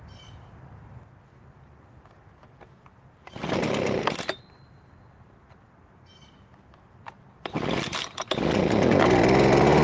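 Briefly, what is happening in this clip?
Husqvarna 125B two-stroke leaf blower engine being started.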